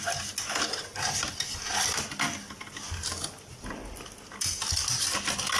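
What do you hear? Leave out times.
Nylon cable tie being ratcheted tight, its teeth clicking through the head in several short bursts of rapid clicks, mixed with rustling and light knocks from hands working among the wiring.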